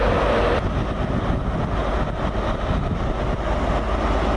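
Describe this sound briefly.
Steady running of an East Coast Class 43 HST power car's diesel engine at a station.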